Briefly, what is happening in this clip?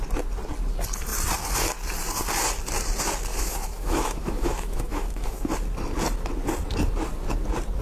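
Chunks of crumbly purple refrozen ice being bitten and chewed close to a lapel mic: a dense, continuous run of crisp crunches.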